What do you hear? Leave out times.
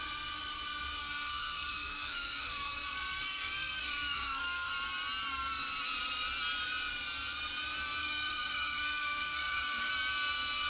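DJI Avata FPV drone's propellers whining in flight.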